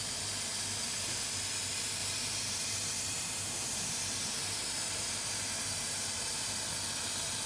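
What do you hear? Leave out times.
150 W CO2 flatbed laser cutter (Laserscript LS2515 PRO) running a cutting job on 3 mm cast acrylic: a steady hum and hiss from its air assist and fume extraction, with faint whines rising and falling as the cutting head speeds up and slows down.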